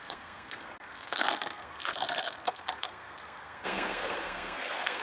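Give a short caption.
Lumps of charcoal clicking and crunching together as they are handled.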